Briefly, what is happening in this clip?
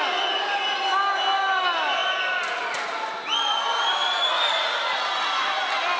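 Boxing arena crowd shouting and cheering, a loud, dense mass of overlapping voices that runs on without a break.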